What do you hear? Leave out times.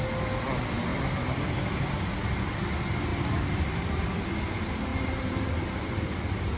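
Steady low rumble of an Airbus A350-900 airliner cabin, the continuous noise of the aircraft's air systems filling the cabin.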